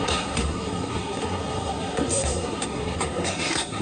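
A handful of sharp knocks and clatters on a stainless-steel worktop over a steady commercial-kitchen hum. The loudest knocks come about half a second in and near the end.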